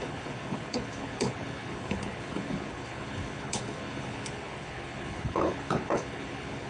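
Light, scattered clicks and ticks of pliers gripping and turning a plastic wire nut onto twisted 14-gauge copper wires, ending in a quick cluster of three or four sharper clicks about five and a half seconds in.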